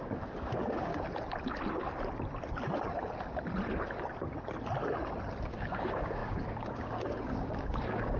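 Water lapping and splashing against a fishing kayak's hull and outrigger floats, with many small clicks and knocks from the boat and gear.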